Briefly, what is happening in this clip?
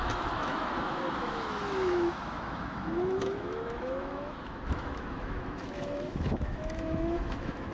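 Wind rushing over an action camera's microphone with tyre and road noise as an electric scooter rides along a road.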